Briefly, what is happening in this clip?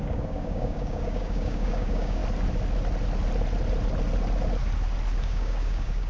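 Westerly Fulmar sailing yacht's inboard engine running steadily as the boat motors along, a continuous low rumble mixed with water and wind noise.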